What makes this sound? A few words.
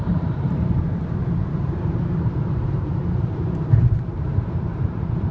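car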